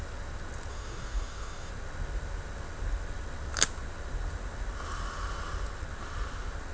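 Two sharp little clicks about four seconds apart as individual model track links are handled and popped into place on a strip of tape, with a faint rustle of fingers on the tape later, over a steady low hum.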